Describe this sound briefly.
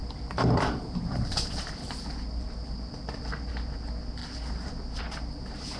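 Handling noises at a table: a few sharp knocks and rustles.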